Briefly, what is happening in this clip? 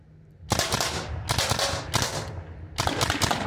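Byrna Mission 4 CO2-powered .68-calibre launcher firing rapid semi-automatic shots.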